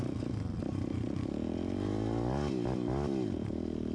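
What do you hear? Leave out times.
Pit bike's single-cylinder four-stroke engine running and revving up and down as it is ridden over dirt and gravel, heard close from a helmet camera with wind on the microphone.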